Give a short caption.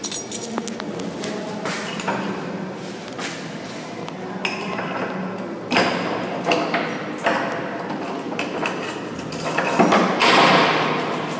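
A key being worked in a steel padlock hanging on a door's brass bolt latch.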